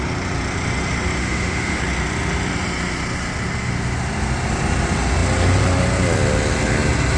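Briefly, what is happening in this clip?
Many small portable generators running together at once: a loud, steady, high-pitched drone.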